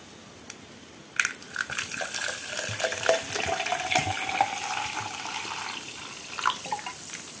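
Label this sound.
water pouring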